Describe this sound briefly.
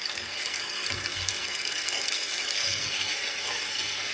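Hemauer Miniatur de luxe jukebox record-changer mechanism running with a steady hissing whir, as the carriage reaches its top stop and the carriage and record spindle reverse direction.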